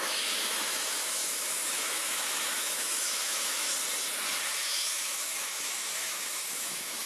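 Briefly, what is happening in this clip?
Shop vac running on blow, its nozzle held to a laptop's fan vents, giving a loud steady rush of air. It is clearing dust from the CPU fan, which the owner blames for the laptop's overheating shutdowns.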